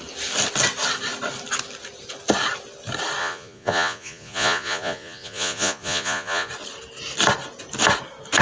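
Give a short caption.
Knife chopping kale into small pieces: a long, irregular run of quick cuts.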